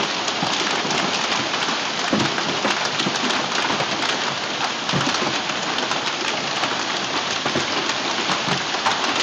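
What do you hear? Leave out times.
Hailstones and heavy rain pelting the lawn, roofs and trees in a severe hailstorm: a dense, steady downpour of countless small impacts.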